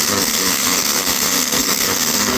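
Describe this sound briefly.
Double-pulse MIG welding arc on stainless steel pipe, burning steadily without a break as the torch runs around the joint.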